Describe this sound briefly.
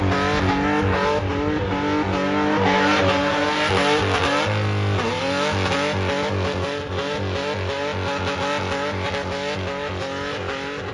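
Nissan 4x4 SUV drifting, its engine held at high revs while the tyres squeal and skid.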